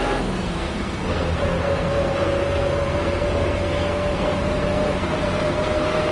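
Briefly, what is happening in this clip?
Bus engine heard from inside the cabin, accelerating.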